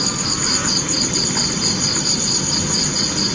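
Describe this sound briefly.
Crickets chirping in steady, evenly pulsed trills at two different pitches.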